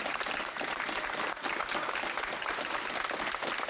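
Crowd applauding, many hands clapping densely and steadily.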